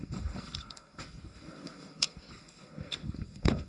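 Footsteps on stone rubble and debris: scattered, irregular small crunches and clicks, with one sharper click a little after two seconds.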